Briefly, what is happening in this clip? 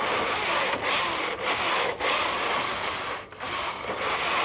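Brother KH-950i knitting machine carriage pushed back and forth across the needle bed, a rasping, rubbing whirr of the carriage sliding over the needles.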